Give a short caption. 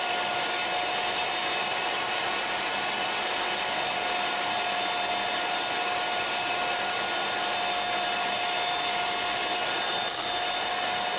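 Electric hand mixer running steadily at one speed, its beaters whipping instant cappuccino, sugar and hot water into dalgona coffee foam in a small glass jar, with one unchanging whine.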